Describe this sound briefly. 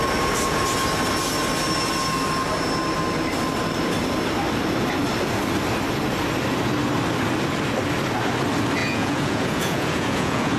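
DB Class 232 diesel locomotive pulling a freight train away under power.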